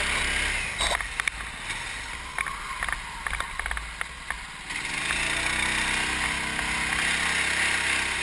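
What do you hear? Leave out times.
Racing kart engine at full race pace, heard from the driver's helmet.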